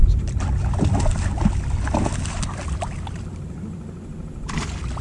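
Water splashing and trickling in short, irregular strokes, with a brief louder splash near the end, over a low wind rumble on the microphone.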